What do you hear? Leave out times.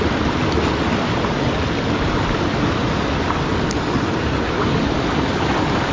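Mountain creek water rushing steadily.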